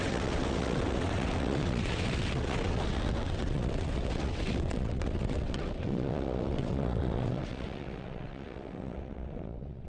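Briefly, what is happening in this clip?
Freefall wind buffeting a helmet-mounted camera's microphone, a loud, steady rush.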